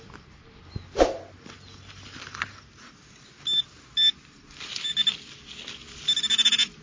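Handheld metal-detecting pinpointer beeping as it is probed through loose dirt: two short beeps about three and a half seconds in, a few more a second later, then a fast run of beeps near the end as it homes in on the buried target. A single sharp knock comes about a second in.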